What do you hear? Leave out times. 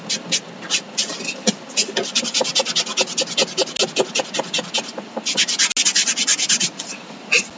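Baby wipe rubbed back and forth over a painted, laser-engraved wooden ornament, wiping dark brown paint along the wood grain in short, quick strokes.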